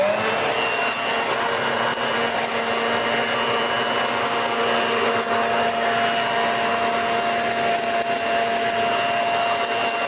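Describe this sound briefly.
Corded electric Toro Ultra blower vac in vacuum mode.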